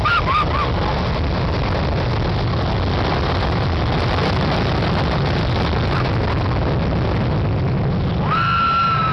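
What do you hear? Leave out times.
Jet airliner's engines at takeoff thrust blasting exhaust across the beach: a loud, steady roar with the blast wind buffeting the microphone.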